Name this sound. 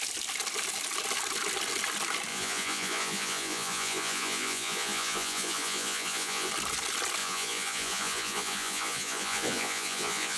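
water tap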